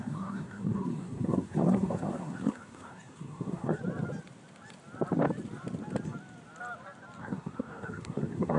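Geese honking over and over, several calls overlapping, with gusts of wind buffeting the microphone.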